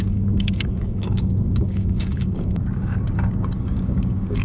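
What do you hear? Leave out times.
Many short sharp clicks and light clinks of fishing gear being handled, over a steady low hum.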